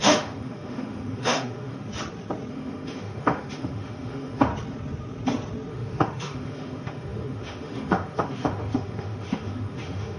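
Kitchen knife slicing tomatoes on a wooden cutting board: a series of short taps as the blade goes through and strikes the board, roughly one a second, coming closer together near the end.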